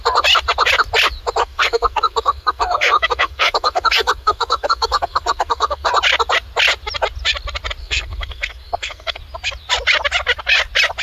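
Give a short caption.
Chukar partridges calling.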